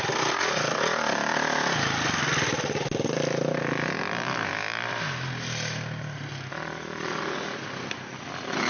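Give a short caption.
450cc four-stroke motocross bikes revving up and down as they ride the track, engine note rising and falling over and over.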